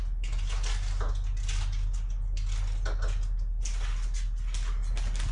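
Light rustling and small knocks of items being picked up and handled at a workbench, over a steady low hum.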